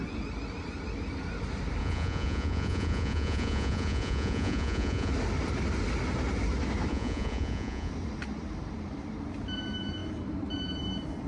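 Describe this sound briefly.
South Western Railway electric suburban train pulling out of the platform.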